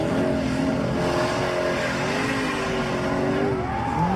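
Formula Offroad buggy's engine revving hard under full load as it climbs a steep dirt hill, its pitch rising and falling again and again, with a quick surge in revs near the end.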